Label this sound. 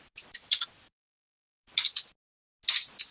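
computer keyboard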